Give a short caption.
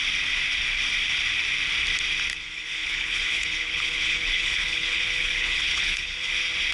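Sport motorcycle riding at speed, heavy wind rush over the engine note, which rises and falls with throttle and gear changes.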